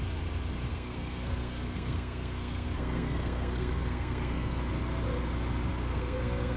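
A small engine runs steadily with an even low hum. From about halfway in, water splashes in a bait bucket as a hand reaches in and stirs it.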